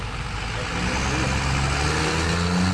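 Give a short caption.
Pickup truck engine revving hard under heavy load while dragging a weighted pull sled.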